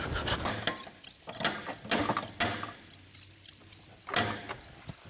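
Crickets chirping steadily in a fast even rhythm, about four chirps a second, starting about half a second in. A few sharp knocks come through the middle and once near the end.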